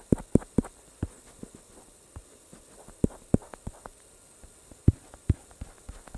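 Drawing on a tablet touchscreen: soft, irregular taps and knocks as strokes are put down on the glass, several a second and uneven in strength.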